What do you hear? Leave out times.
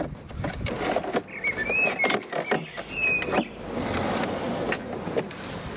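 Small plastic clicks and knocks as an engine-bay wiring connector is handled.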